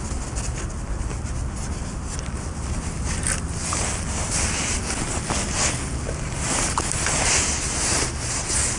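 Handling noise from a spinning rod and reel and the angler's jacket: irregular scratchy rustling through the middle, with one sharp click late on, over a low steady rumble.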